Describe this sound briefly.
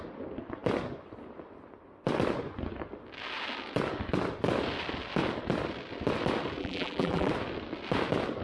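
Aerial fireworks bursting in rapid succession.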